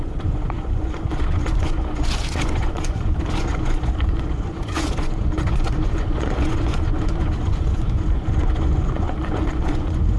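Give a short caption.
Mountain bike rolling fast down a rough dirt trail: tyre noise over dirt and leaves, with the chain and frame rattling and many short knocks as the bike hits bumps and roots. Heavy wind on the microphone runs under it, along with a steady low hum.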